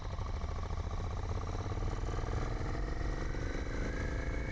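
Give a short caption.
Royal Enfield 650 parallel-twin motorcycle engine under way.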